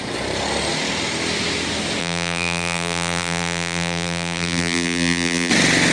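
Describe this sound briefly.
Street traffic going by.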